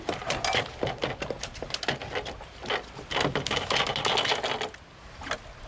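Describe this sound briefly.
A sheepshead being handled on a fibreglass skiff deck.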